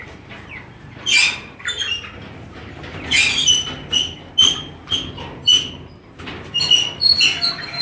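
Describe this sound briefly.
A flock of young broiler chickens peeping.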